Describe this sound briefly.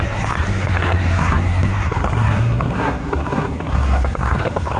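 Footsteps trudging and crunching through deep fresh snow, with irregular rustling close to the phone's microphone, over a low steady car engine hum.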